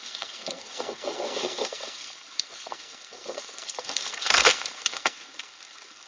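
Dry wood and brush crackling and rustling, with one loud sharp crack about four seconds in, followed by two lighter clicks.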